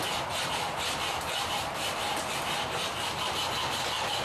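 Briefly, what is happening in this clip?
Rough hand file rasping back and forth in quick, regular strokes across the stainless steel pins and lanyard tube set in a curly birch knife handle, filing them down toward flush.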